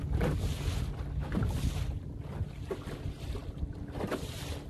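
Wind buffeting the microphone over lake water lapping at a canoe, with a faint steady low hum underneath and brief louder surges every second or so.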